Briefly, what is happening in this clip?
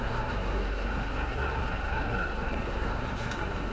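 Tata 407 minibus engine idling steadily, heard from inside the passenger cabin.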